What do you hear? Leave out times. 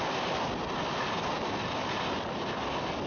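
LHB passenger coaches of an express train running past at speed, a steady loud rush of wheels on the track.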